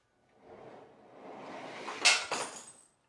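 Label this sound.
tools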